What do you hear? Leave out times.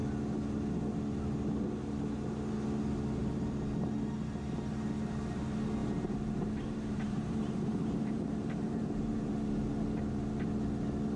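Outboard motor of a small fishing boat running steadily under way, a constant engine drone with no change in speed.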